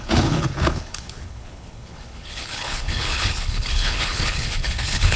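Hands pat dry sand a few times, then squeeze and crush a dry sand-and-cement block. From about two seconds in comes a steady gritty crunching as it crumbles.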